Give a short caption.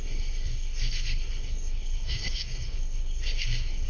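Night insects calling.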